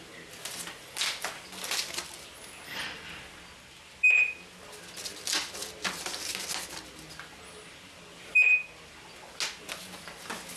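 Saveo Scan Motion omnidirectional barcode scanner giving a short high beep twice, about four seconds apart, each one confirming a successful read of a code. Soft rustles and light taps come in between.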